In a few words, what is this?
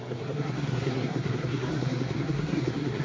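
aircraft engine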